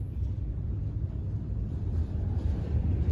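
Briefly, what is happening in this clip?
Freight train's covered hopper cars rolling past on steel wheels: a steady rumble of wheels on rail that grows louder.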